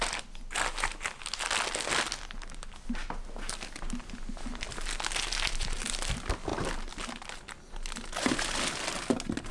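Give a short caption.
Plastic zip-top bags crinkling as they are handled, in several stretches with short pauses, along with thunks from a freezer drawer being handled.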